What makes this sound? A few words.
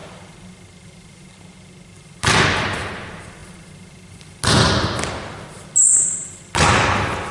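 basketball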